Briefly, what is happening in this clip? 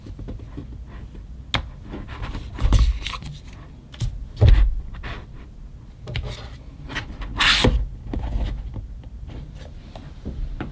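Cardboard packaging handled during an unboxing: a slide-out box tray pulled open, rustles and scrapes of cardboard and a fabric pouch, and small items tapped down on a desk mat.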